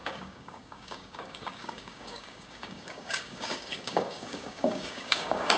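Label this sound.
handling noise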